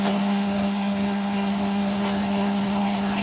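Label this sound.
hum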